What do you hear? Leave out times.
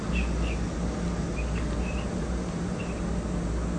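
Steady hum and hiss of background noise.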